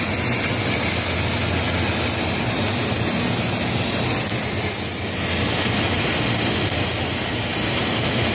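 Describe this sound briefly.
Oxy-fuel cutting torch on a Buggo portable rail-mounted flame cutter, hissing steadily as it cuts through steel plate, with a low steady rumble beneath the bright hiss. The sound dips slightly a few times and comes straight back.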